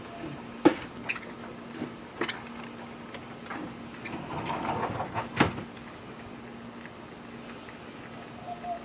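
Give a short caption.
Budgies pecking and husking seed from a person's palm: small irregular crackles and taps, with a few sharp clicks and short rustles, over a faint steady hum.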